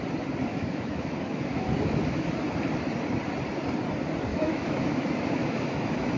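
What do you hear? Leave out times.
Steady rushing of stream water, an even hiss with no breaks.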